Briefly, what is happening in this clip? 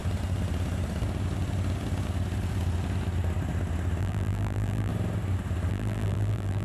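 Can-Am Outlander XMR ATV's V-twin engine running.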